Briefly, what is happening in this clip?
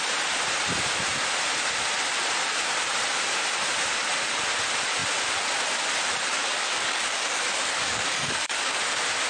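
Waterfall plunging into a pool, a steady, hissing rush of falling water with little low rumble.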